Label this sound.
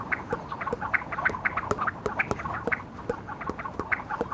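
duck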